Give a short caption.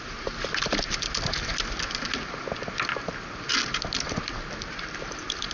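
A freshly landed cutlassfish on wooden pier planks being unhooked with pliers: irregular taps and clicks as the fish knocks against the boards and the metal pliers work the hook.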